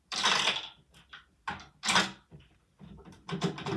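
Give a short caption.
Plastic Lego bricks clicking and rattling as hands handle the brick-built candy machine and pull pieces off to open it up. It comes in several bursts of clattering with short pauses.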